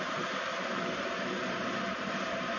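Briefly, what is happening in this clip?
Eurocopter EC135 P2+ helicopter running on the ground after start-up, its twin Pratt & Whitney PW206B2 turboshaft engines whining steadily while the main rotor turns.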